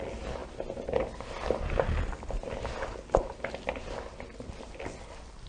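Gloved hands mixing raw pasty filling of minced beef, diced potato, swede and onion in a bowl: a faint, irregular run of small wet clicks and rustles from the chunks being turned over, with one sharper click about three seconds in.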